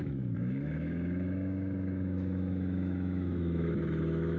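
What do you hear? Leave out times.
Hill-climb race car's engine revved while standing still.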